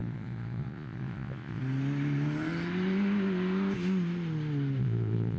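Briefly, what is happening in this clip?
Rally-prepared VW Golf engine revving hard and backing off over and over as it is driven at speed on a rally stage.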